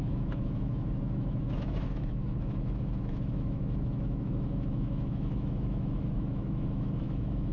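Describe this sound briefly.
Semi truck's diesel engine running steadily while driving, a constant drone.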